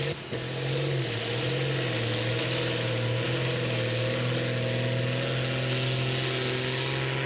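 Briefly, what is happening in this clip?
Ford farm tractor's diesel engine running flat out under load while pulling a weight-transfer sled, with black smoke from the stack.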